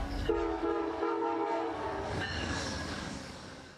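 Horn of an approaching passenger train's cab car, a chord of steady notes starting about half a second in and held for nearly two seconds, over the train's running rumble. The sound fades out near the end.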